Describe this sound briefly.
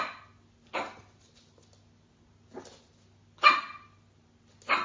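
Maltese puppy barking at a cat.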